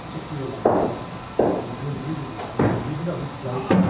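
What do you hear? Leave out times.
Cricket ball knocks in an indoor net: several sharp knocks of a leather ball on bat and matting.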